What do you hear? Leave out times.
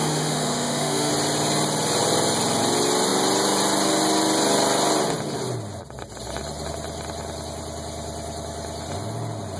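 Mud-bog truck's engine heard from inside the cab, held at high revs.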